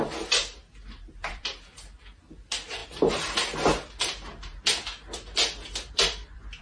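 About a dozen light clicks and knocks at irregular intervals, with no voice.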